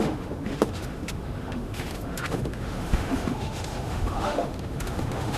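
Scattered faint clicks and knocks of a crab snare and small crabs being handled at the side of a boat, over a low steady rumble.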